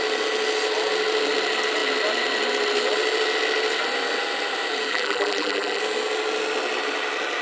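Hydraulic pump of a 1:14.5 Wedico CAT 345 D LME model excavator running with a steady mechanical whine as the arm digs into dirt and lifts a loaded bucket.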